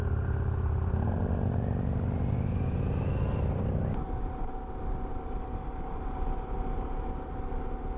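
Harley-Davidson Pan America's 1250 cc V-twin engine pulling away from a stop, its pitch rising as it accelerates. After an abrupt cut about four seconds in, it runs steadily at cruising speed.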